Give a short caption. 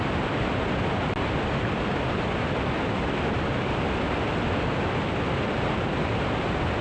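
Waterfall rushing: a steady, unbroken wash of falling water.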